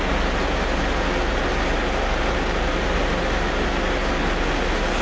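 Steady faint hiss with a constant low hum: room tone and microphone noise, with no other sound standing out.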